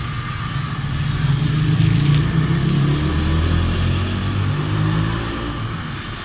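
A low engine rumble, like a motor vehicle passing nearby, swelling around the middle and dropping in pitch before easing off near the end.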